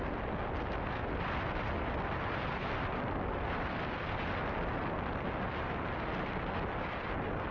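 Loud, steady wind buffeting the microphone, a dense low rumbling noise with no breaks.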